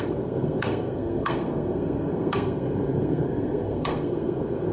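Rawhide mallet striking the rim of a red-hot carbon steel skillet blank on an anvil: five sharp blows at uneven spacing, each with a short ring. The blows are straightening out a bump in the edge so the rim stands up evenly.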